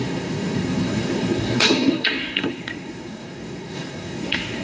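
A snooker shot: a sharp click of the cue and cue ball about one and a half seconds in, then a few lighter clicks of snooker balls striking each other, the last near five seconds, over quiet arena hush.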